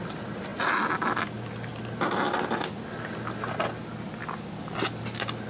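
Hamster's claws scrabbling and pattering on a hard floor: faint, short scratchy bursts, about half a dozen spread over several seconds.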